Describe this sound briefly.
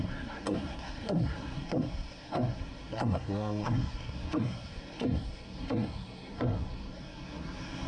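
Hand hammer striking a steel rod to drive it into a wooden beam.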